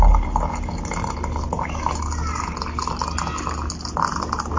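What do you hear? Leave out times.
Water poured from a stainless steel kettle into a small stainless steel teapot over loose green tea leaves, a continuous splashing stream as the pot fills.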